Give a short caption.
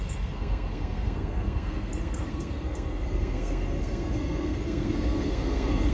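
ScotRail Class 158 diesel multiple unit arriving at the platform.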